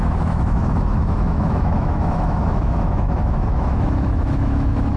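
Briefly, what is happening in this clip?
Motorcycle riding along the road, its engine running steadily under a rush of wind on the microphone.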